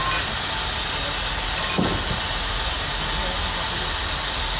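Steady steam hiss from the stationary model of LMS Patriot 45534, as produced by a sound-fitted model locomotive standing at a station. A short knock sounds about two seconds in.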